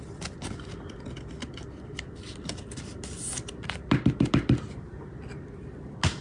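Hands handling a trading card in a hard plastic holder: a short sliding scrape, then a quick run of five sharp taps about three and a half seconds in, and one more tap near the end.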